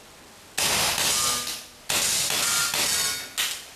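Handgun fired in a fast string of about seven shots at iron plates: two shots about half a second in, then five more in quick succession. Each shot has a ringing tail and echoes in the hall.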